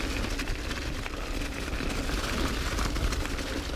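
Mountain bike riding fast down a leaf-covered dirt trail: tyres crunching over dry leaves and the bike rattling, with a steady low rumble of wind buffeting the mic.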